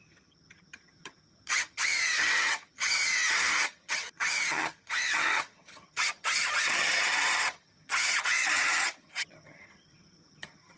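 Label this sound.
cordless drill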